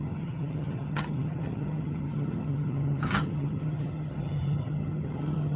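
Two short clicks of the parts of a taken-apart keypad being handled and set down; the second, about three seconds in, is louder. A steady low rumble runs underneath.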